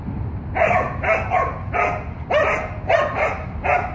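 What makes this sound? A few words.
dog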